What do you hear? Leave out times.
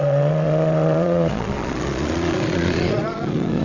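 Modified tuner cars accelerating away one after another, their engines revving hard.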